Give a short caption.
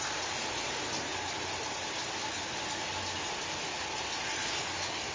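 Belt-driven metal-spinning lathe running, with a hand tool pressed against a spinning aluminium disc as it is formed into a cooking pot. The sound is a loud, steady mechanical noise with short clicks scattered through it.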